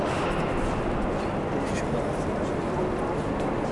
In the hall on the 24th of April there are more voices than the last time, more people are going through the hall into the station. Is this audible? In the end of this recording a beggar is asking for money. I will meet him again at the airport, something like one hour later...
Hessen, Deutschland, 24 April, 15:30